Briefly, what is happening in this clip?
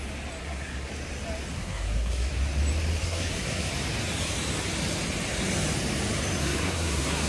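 City street traffic: cars and buses passing on wet asphalt.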